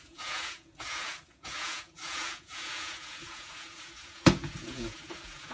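A spatula scraping and stirring food in a sizzling pan, in rhythmic strokes about every half second, then a steadier sizzle. Near the end, a single sharp metal clank of the spatula against the pan is the loudest sound.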